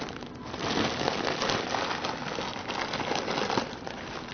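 Clear plastic wrapping crinkling as a bagged hair bundle is handled and unwrapped: a continuous run of small crackles and rustles, a little louder about a second in and again past three seconds.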